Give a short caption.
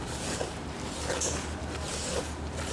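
Gloved hand mixing flour, salt and water into play dough in a plastic bowl: soft scratchy rustling and squishing now and then, over a steady low hum.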